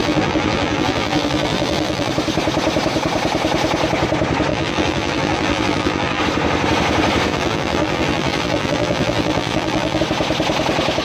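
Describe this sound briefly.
Engine of a homemade circular saw rig running steadily, with a fast even pulse.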